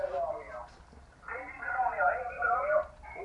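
A voice from an HF amateur band, heard through a small radio receiver's speaker. It sounds thin and telephone-like, with a short pause about half a second in.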